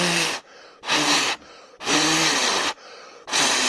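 A person blowing hard four times in close succession, each blow a loud rush of breath of about half a second to a second, with a faint hum of voice in it. The breath hits the microphone right at the power supply's fan grille.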